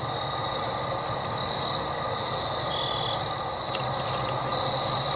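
Insect chorus in woodland: a steady, high-pitched shrill drone that swells a little now and then, over an even lower hiss.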